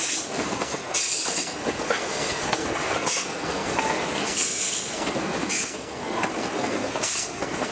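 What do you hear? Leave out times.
Passenger train's steel wheels rolling along the rails, a steady rumble broken by many clacks over rail joints, with brief, scattered high wheel squeals.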